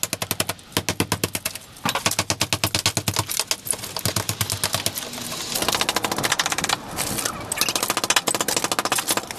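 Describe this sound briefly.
Electric hammer drill chiselling out brickwork, rapid hammering in bursts.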